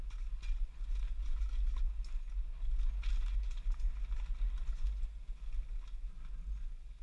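Downhill mountain bike rattling and clattering over rocks and roots, with many sharp knocks and clicks, thickest in the first half, over a steady rumble of wind buffeting the action-camera microphone.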